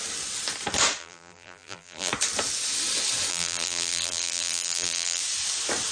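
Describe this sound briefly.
Adhesive backing paper being peeled off a vinyl decal.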